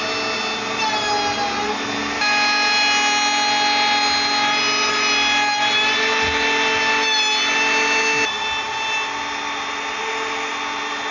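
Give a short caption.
Power drill driving a hole saw through the boat's wooden deck planking: a steady motor whine with the saw grinding through wood, the pitch shifting a couple of times as it bites.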